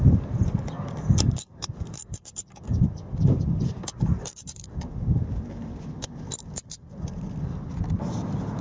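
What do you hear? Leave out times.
Metal hand tools clinking: a 10 mm socket on its extension being handled, with light metallic clicks and taps at irregular moments over a low background rumble.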